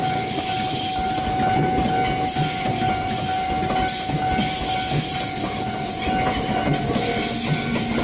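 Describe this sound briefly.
A Japanese level-crossing warning bell keeps ringing while a Tobu Ryomo limited express electric train pulls out of the station and passes.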